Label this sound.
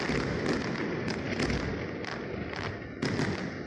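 fireworks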